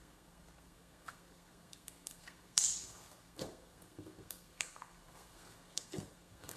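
Clear slime with melamine-foam sponge cubes kneaded in being pressed and squeezed by fingers, giving scattered small crackles and pops as the sponge cubes squish inside the slime, with one louder sharp snap about two and a half seconds in.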